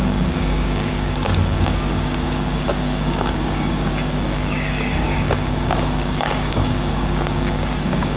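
Someone eating rice by hand from a steel plate: soft chewing and fingers working the rice, with a few sharp clicks against the plate. A steady low hum runs underneath.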